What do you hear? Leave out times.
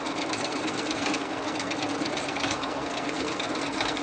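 Steam-powered sawmill machinery running steadily with no load: the circular saw and its drive turning idle, with a steady hum and a fast, even knocking beat.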